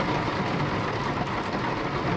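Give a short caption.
Steady rain falling, an even continuous wash with a low rumble under it and faint scattered ticks of drops.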